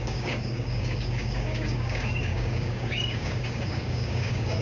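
Newborn kittens squeaking while they nurse: a couple of short, high chirps about a second apart, then a brief mew near the end.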